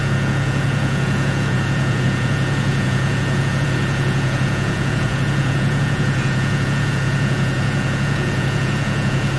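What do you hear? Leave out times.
Steady low mechanical drone with constant high whining tones over it, unchanging throughout.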